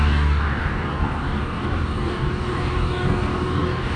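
Honda Activa scooter riding along a road at speed, its engine running under steady wind noise on the microphone, with a heavier low buffet of wind in the first second.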